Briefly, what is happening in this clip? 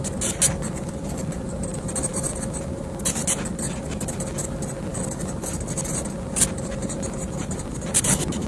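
Graphite pencil scratching across drawing paper as long straight lines are drawn, faint, with scattered light ticks of the pencil against the paper and a low steady hum beneath.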